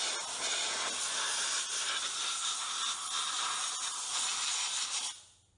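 Compressed-air nozzle on a shop air hose hissing in a steady blast as it blows dirt and debris out around the diesel engine's injectors; the air cuts off suddenly about four and a half seconds in.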